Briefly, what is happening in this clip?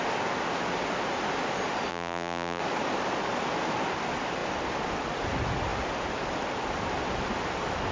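Steady rush of fast-flowing river water, an even, unbroken noise.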